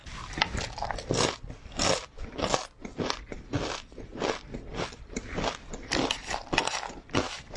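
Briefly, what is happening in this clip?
Mouth chewing a crunchy oil-fried mix of perilla seeds, pumpkin seeds, flaxseeds and chili: a quick, unbroken run of crisp crackling crunches.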